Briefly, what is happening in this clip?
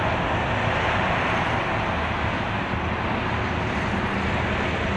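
Jet-engine noise of a Boeing 777-200LR's two GE90 turbofans as the airliner touches down and rolls out along the runway.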